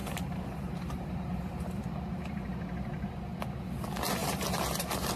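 Plastic mailer bag crinkling as a hoodie is handled in it: a few scattered crackles, then a denser run of rustling from about four seconds in, over a steady low hum.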